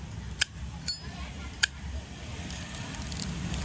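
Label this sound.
lighter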